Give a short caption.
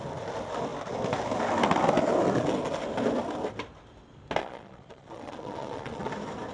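Skateboard wheels rolling on a concrete sidewalk, the rumble swelling and fading as the skater pushes along.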